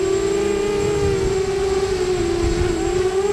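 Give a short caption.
A multirotor drone's electric motors and propellers whining in flight, heard from the onboard camera. Several close tones drift up and down against each other as the motors change speed to steer the craft, over low wind rumble on the microphone.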